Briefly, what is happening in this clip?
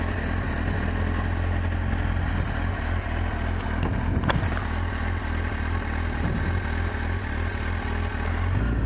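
Kawasaki Z750S's inline-four engine running as the motorcycle is ridden.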